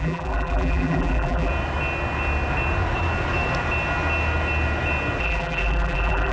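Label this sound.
train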